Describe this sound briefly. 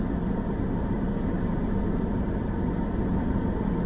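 Steady road and engine noise of a car driving, heard from inside the cabin.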